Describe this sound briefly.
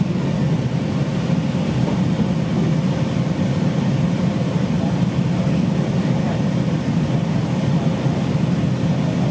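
CTA 7000 Series 'L' car running at a steady speed, heard from inside: a steady low rumble of the train on the rails, with a faint constant tone through it.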